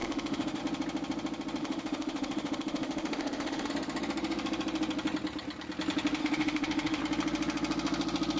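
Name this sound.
van engine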